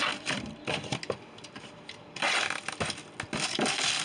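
Packaging of frozen fish boxes being handled: irregular crackling and crinkling, with the loudest rustle about two and a half seconds in.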